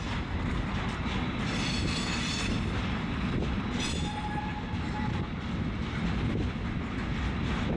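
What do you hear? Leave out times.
Intermodal freight train's wagons rolling past.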